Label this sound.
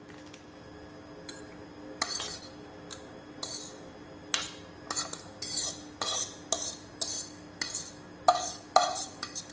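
utensil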